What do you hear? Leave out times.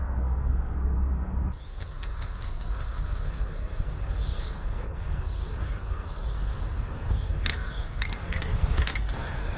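Aerosol spray paint can hissing in short bursts.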